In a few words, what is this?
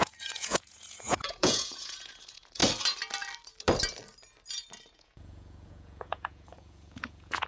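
glass tube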